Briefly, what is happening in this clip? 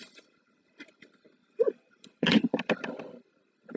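Sheets of craft paper rustling and crinkling in irregular bursts as they are handled and torn.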